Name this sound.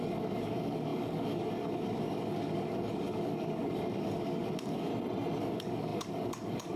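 hammer on anvil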